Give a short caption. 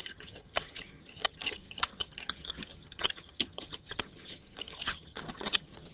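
Macarons being bitten and chewed close to the microphone: the crisp shells crunch and crackle in quick, irregular clicks, with soft chewing between bites.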